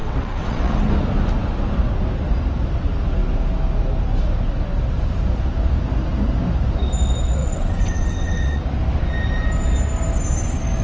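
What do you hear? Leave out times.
Bus running, a steady low engine and road rumble.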